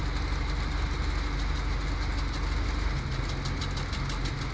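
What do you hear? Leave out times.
Water hyacinth harvester's engine running steadily at a constant speed.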